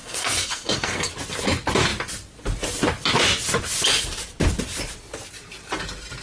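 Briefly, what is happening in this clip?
Plastic steering column cover of a Ford E-350 van being pushed and snapped into place around the column: a series of irregular plastic knocks and clicks with some rubbing and rustling between them.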